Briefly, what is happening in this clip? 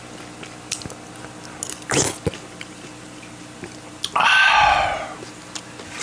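A person chewing food close to the microphone while eating from a bowl with chopsticks.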